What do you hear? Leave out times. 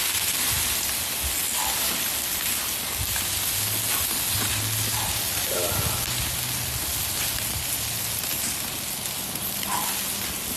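Pork pieces sizzling over hot charcoal on a kettle grill: a steady hiss with fine crackling.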